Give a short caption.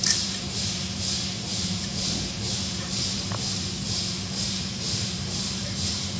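Automatic tunnel car wash: water spray hissing and cloth wash curtains sweeping over a car, with a steady machine hum.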